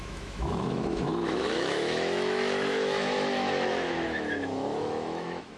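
Ford Shelby GT500's supercharged V8 revving hard in a burnout, its rear tyres spinning and squealing, in a road tunnel. Starting about half a second in, the revs climb, dip briefly, hold high, dip again and climb once more, then the sound cuts off abruptly near the end.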